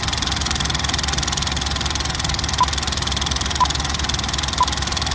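Film projector running: a rapid, steady mechanical clatter of the film transport. From about two and a half seconds in, a short beep sounds once a second, a film countdown leader's beep.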